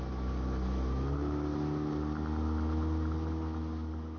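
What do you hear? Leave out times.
Powered lobster pot hauler running as it winds a pot up from the seabed. Its motor hum rises in pitch as it speeds up.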